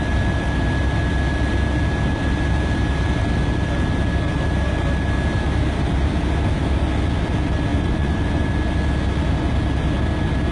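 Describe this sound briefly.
Aircraft engine noise heard from on board in flight: a loud, steady drone with a constant high whine above it.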